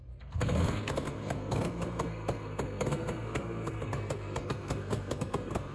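Beamish Suzuki RL325 trials motorcycle's 325 cc two-stroke single fires up on the kickstart about half a second in, then keeps running with a rapid, uneven popping beat.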